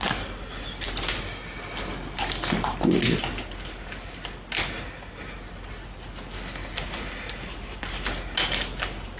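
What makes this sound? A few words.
foil wrapper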